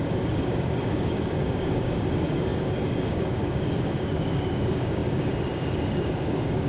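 Steady cockpit noise of a private jet on final approach: a dense low rush of engine and airflow with a faint high whine above it.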